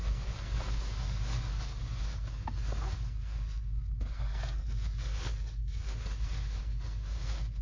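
Thin plastic grocery bags rustling and crinkling in irregular spurts as they are handled and a package is pulled out, over a steady low hum.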